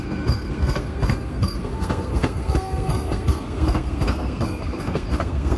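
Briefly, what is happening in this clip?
Vande Bharat Express electric train coaches passing close by at speed, with a steady rumble and rapid clickety-clack of wheels over rail joints.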